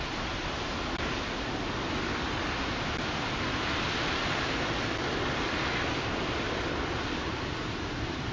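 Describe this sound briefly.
RS-25 liquid-hydrogen/liquid-oxygen rocket engine firing continuously in a static test.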